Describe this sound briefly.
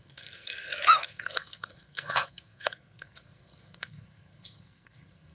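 Milk dripping and splashing into a plastic basin as a paper milk carton is squeezed and crinkled, giving scattered soft drips, crackles and clicks.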